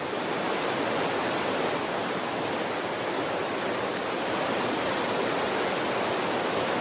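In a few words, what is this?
rushing water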